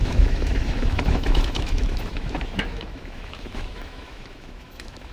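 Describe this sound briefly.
Mountain bike riding a rocky dirt trail.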